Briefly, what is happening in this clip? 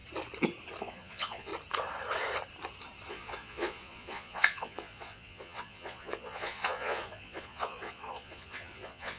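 Biting and chewing meat off a beef bone, close to the microphone, with irregular sharp clicks and short bursts of chewing noise.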